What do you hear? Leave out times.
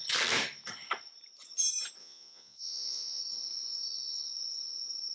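Small clicks and rustles of a hand fitting a plastic mud-flap mounting clip.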